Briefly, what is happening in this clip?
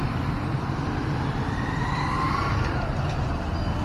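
Street traffic: a steady rumble of cars and small motorcycles, including motorcycle-sidecar tricycles, running and passing close by. A couple of engines rise and fall in pitch as they go past.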